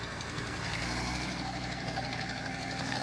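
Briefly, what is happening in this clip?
Logging truck engine revving and labouring through a fast, shallow river ford, its pitch rising and falling repeatedly, over rushing water.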